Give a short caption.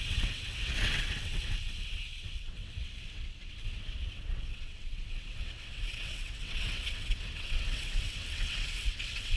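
Skis sliding and scraping over snow, a continuous hiss that swells and eases with the turns, with wind buffeting the body-worn camera's microphone as a low rumble.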